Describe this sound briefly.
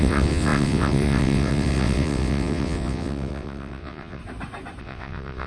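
Steam locomotive 3801's train heard from an open carriage window: the rolling noise of the carriage wheels on the rails and the hiss of steam.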